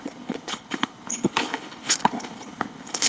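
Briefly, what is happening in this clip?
Tennis balls being struck and bouncing on a court in an ongoing exchange.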